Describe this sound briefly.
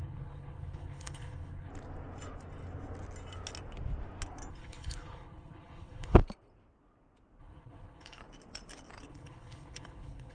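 Carabiners and camming devices on a climber's harness rack clinking and jingling as he moves.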